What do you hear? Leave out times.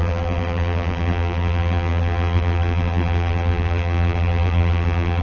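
John Deere 8260R tractor's six-cylinder diesel engine running steadily under heavy load, heard from inside the cab, as it pulls a 4-metre subsoiler through hard, compacted ground at low speed.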